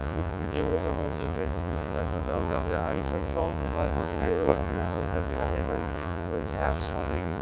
berlin, skalitzer straße: 1st may soundwalk (3) - the city, the country & me: 1st may soundwalk (3)
1st may soundwalk with udo noll
the city, the country & me: may 1, 2011
Berlin, Germany, 1 May 2011, 23:35